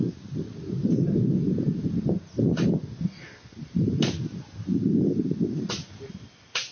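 A tree-cutting tool at work, recorded on a phone: bursts of low rumbling noise, broken by a few sharp cracks at irregular moments about a second or more apart.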